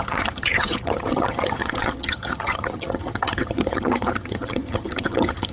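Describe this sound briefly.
Close-miked eating: biting into and chewing a round red jelly sweet, a dense run of sharp wet clicks and crunches.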